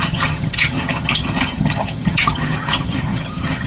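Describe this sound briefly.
Close-miked biting and chewing of corn on the cob coated in mayonnaise and crushed Hot Cheetos: crunchy bites with crackling and wet mouth sounds, a few bites louder than the rest.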